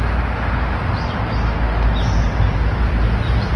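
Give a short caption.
Outdoor park ambience.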